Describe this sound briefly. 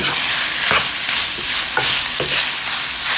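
Ground meat frying with onions and garlic in a nonstick wok, a steady sizzle, while a wooden spatula stirs it and knocks against the pan at irregular intervals.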